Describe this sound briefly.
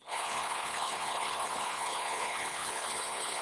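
IMAX IMRS20 20V cordless reciprocating saw running at full speed, its blade cutting rusty steel tubing.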